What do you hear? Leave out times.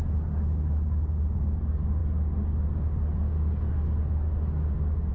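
Steady low rumble of a JR West rapid train running at speed, heard from inside the carriage.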